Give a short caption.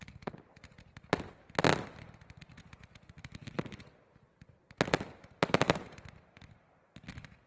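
Fireworks display firing in rapid volleys of sharp bangs.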